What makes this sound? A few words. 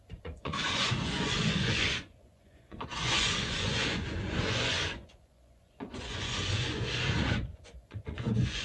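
sharpening stone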